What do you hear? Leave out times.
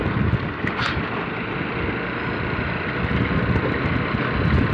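A motor scooter running along a road while riding, with loud, steady wind rush on the microphone.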